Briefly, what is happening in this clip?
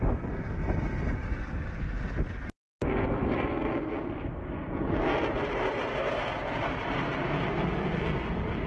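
Helicopter flying low past, heard with heavy wind buffeting on the microphone.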